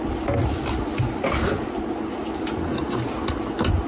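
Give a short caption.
Scattered knocks and clicks of two people eating at a table, handling food and bowls.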